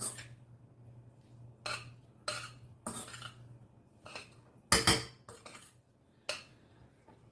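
Cutlery and dishes clinking: about seven separate short clinks and knocks of utensils against plates, the loudest about four and a half seconds in.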